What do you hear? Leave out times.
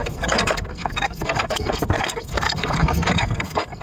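Rapid, irregular clicking and rattling of a wrench working on the crankshaft pulley bolt as a Nissan A14 engine is turned over by hand, bringing cylinder one up to top dead centre.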